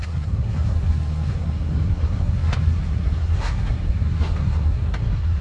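Ford F-250 Super Duty pickup crawling slowly over rock, its engine a low steady rumble mixed with wind on the microphone, with a few faint clicks in the second half.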